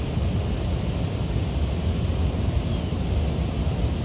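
Strong wind blowing across the microphone: a steady low rumble with a fainter hiss over it.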